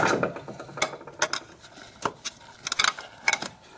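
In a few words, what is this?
hand tools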